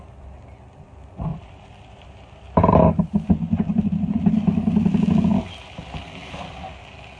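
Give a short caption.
Wooden spatula stirring cooked rice in a metal pot.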